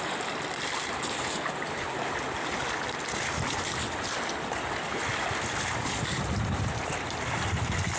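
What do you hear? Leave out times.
Shallow river water running steadily over stones, with a few sharp splashes as water is scooped with a plastic dipper and thrown.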